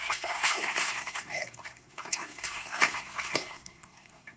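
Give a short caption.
A toddler's hands slapping and splashing water in a large plastic tub.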